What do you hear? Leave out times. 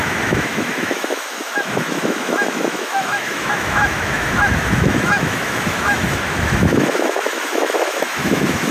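Canada geese honking, a run of short honks, over the irregular splashing of mute swans running across the water to take off.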